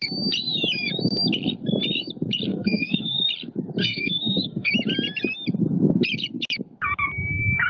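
Bald eagles calling: a fast series of high, piping chirps and whistles with short falling glides, over a low rough rumble. Near the end the sound cuts to a new run of calls, including longer whistles that slide downward.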